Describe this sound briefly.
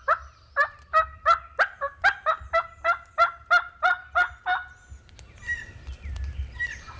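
Turkey yelping.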